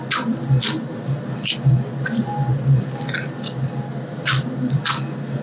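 Gloved hands kneading a butter-rich dough on a marble slab: about eight faint, short sticky clicks and smacks in near silence.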